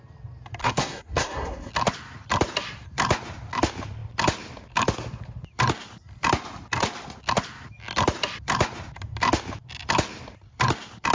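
Homemade wooden rifle-style slingshot firing shot after shot, its rubber bands releasing with sharp snapping cracks. They come fast, about two a second and often two close together, starting about a second in.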